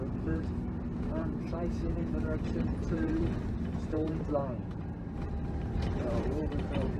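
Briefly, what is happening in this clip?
A moving double-decker bus heard from inside its upper deck: engine and road noise make a low steady drone.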